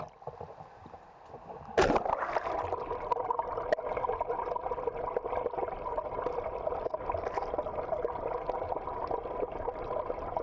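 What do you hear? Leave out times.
Muffled, steady rush of water heard underwater in a swimming pool as swimmers stroke and kick past.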